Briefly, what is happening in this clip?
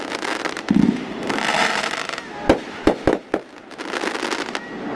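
Multi-shot aerial firework firing shot after shot.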